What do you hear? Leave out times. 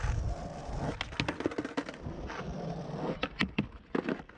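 Skateboard wheels rolling over asphalt as the rider pushes along, with repeated sharp clacks of the board.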